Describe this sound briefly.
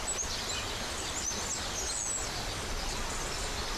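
Creek water running with a steady rush, with small birds chirping and twittering over it throughout.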